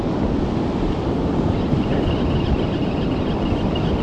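Wind buffeting the microphone over breaking surf, a steady rushing rumble. A faint high rasping joins about halfway through.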